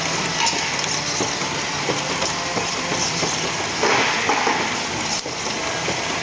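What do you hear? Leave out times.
A Chameleon folding and gluing machine runs steadily, its belts and rollers carrying card stock through, with a continuous mechanical noise and a low hum. Frequent small clicks sit on top.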